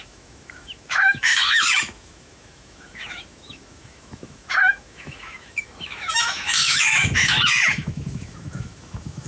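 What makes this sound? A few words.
bird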